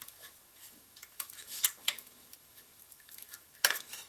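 Clear plastic clamshell CPU case being handled in the hands: scattered sharp plastic clicks and crackles, the loudest click near the end.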